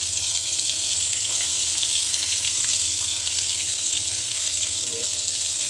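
Flour-coated chicken pieces deep-frying in ghee in a black iron kadhai on a medium flame: a steady sizzle of bubbling fat.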